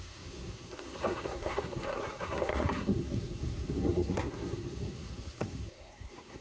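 Ice cubes and cans rattling and clattering as a hand rummages through a plastic cooler and pulls out a drink can, followed by a sharp knock about four seconds in and a lighter click a second later.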